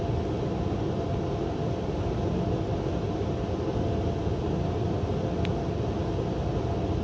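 Hotel air conditioner running close to the microphone, a steady low whoosh with a thin steady hum through it, since the camera sits on top of the unit. Two faint ticks come in the second half.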